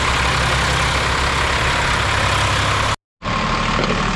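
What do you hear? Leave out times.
Sonalika DI 745 tractor's diesel engine running steadily under heavy load as it pulls a mud-filled trolley up a rise, the load enough to lift its front wheels.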